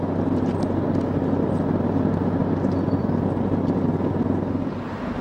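A steady low mechanical hum, engine-like, over a rushing noise, starting abruptly just after the beginning and easing slightly near the end. A few faint high chirps sound above it.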